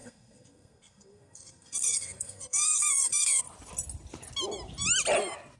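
Dogs at play: a dog lets out high-pitched, wavering squealing whines about one and a half seconds in, then one louder falling cry near the end.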